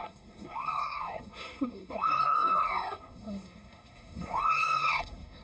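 Kitten meowing four times, high calls that each rise and fall in pitch; the third is the longest and loudest.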